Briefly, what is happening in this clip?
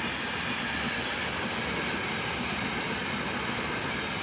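Long freight train of mixed wagons rolling past on the rails.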